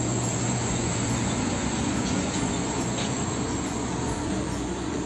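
Diesel tanker truck towing a tanker trailer driving past: steady engine hum with tyre and road noise, loud throughout.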